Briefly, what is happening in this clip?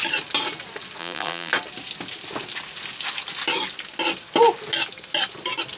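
Metal spatula stirring ginger frying in oil in a steel wok, clinking irregularly against the pan over a steady sizzle.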